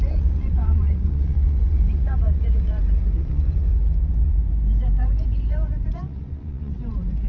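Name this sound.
car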